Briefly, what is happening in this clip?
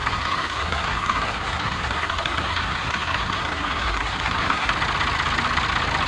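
Tractor engines running steadily.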